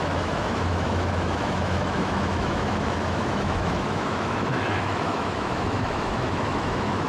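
Steady rush of a fast-flowing river running over rocks.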